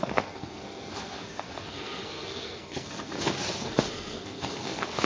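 Waterproof rain suit fabric rustling in irregular swishes as a hand moves and opens the jacket, the loudest about three and a half seconds in.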